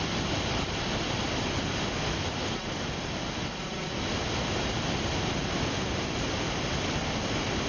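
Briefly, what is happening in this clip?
Muddy floodwater pouring over a dam spillway and churning in the pool below.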